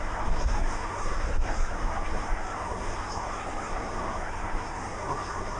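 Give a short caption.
Calm river ambience from a canoe: a steady hiss of moving water with low wind rumble on the microphone, a few faint bird calls and the odd soft knock or splash.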